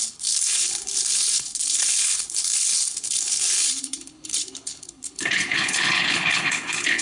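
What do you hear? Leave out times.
Glass marbles rolling and clattering down the winding groove of a wooden HABA marble slope.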